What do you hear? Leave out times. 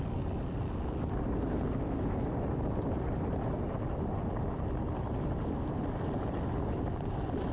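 Steady wind noise on the microphone of a camera riding on a moving fat bike, mixed with its 4.8-inch tires rolling over a dirt and gravel road.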